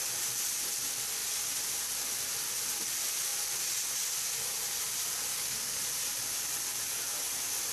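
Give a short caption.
Chopped vegetables frying in oil in a skillet: a steady sizzle with occasional crackles.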